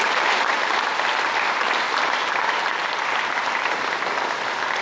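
Crowd applauding: many people clapping together, loudest at the start and slowly dying down.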